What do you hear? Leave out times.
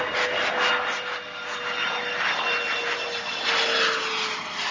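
Jet aircraft flying low overhead: its engine whine falls slowly in pitch.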